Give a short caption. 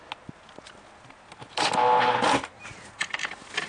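Cordless drill/driver driving screws to fix a roller-door spiral guide to a cabinet panel.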